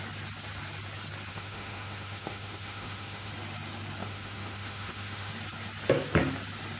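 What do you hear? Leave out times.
Onions, garlic and ginger sizzling in coconut oil in an unglazed clay pot (manchatti).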